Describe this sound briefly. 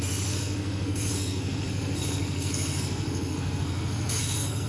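Diesel locomotive engine running close by.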